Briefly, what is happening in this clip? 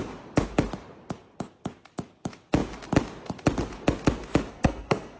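Consumer fireworks firing from the ground in quick volleys of launch thumps and popping bursts, with short pauses between volleys.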